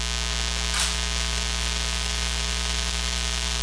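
Steady electrical mains hum with a low hiss in the recording, and a faint short click about a second in.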